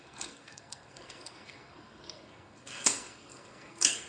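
Crisp fried pani puri shells cracking open, a few faint crackles and then two loud sharp cracks about a second apart near the end.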